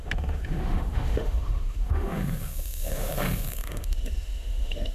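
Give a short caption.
Repeated low animal roars with a steady rumble underneath.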